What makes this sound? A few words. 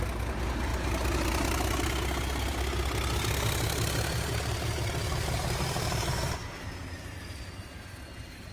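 diesel locomotive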